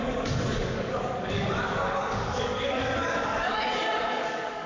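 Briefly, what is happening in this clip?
Volleyball being played in a large, echoing gym hall: repeated sharp slaps of hands striking the ball and the ball hitting the floor, scattered through a rally.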